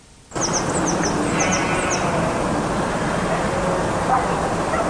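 Outdoor woodland ambience that cuts in suddenly about half a second in: a steady rushing noise, with several small birds giving short, high, falling chirps over the next second and a half, and a single short knock about four seconds in.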